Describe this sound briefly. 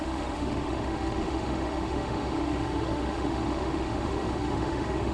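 An airbrush air compressor and a heater running together as a steady machine drone with several steady tones.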